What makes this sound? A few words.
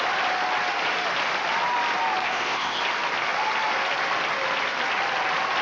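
audience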